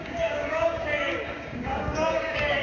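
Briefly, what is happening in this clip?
Basketball being dribbled and bouncing on a hardwood gym floor during play, amid the voices of spectators and players in a large, echoing gym.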